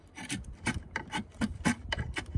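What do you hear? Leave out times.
Steel draw knife shaving a square black locust peg blank: a quick run of short scraping strokes as shavings peel off the hard wood.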